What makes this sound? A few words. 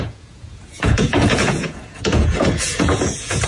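car parts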